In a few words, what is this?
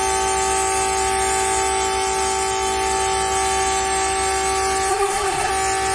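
train horn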